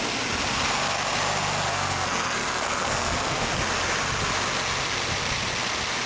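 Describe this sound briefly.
Small garden waterfall splashing into a lily pond.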